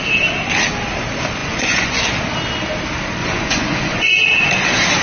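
Roadside traffic noise with a vehicle horn: a short toot at the start and a louder honk a little over three and a half seconds in. A single sharp knock just under one and a half seconds in.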